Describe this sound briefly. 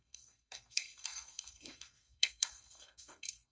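Irregular rustling, crinkling and light clinking as small wooden sticks, paper and plastic wrapping are handled.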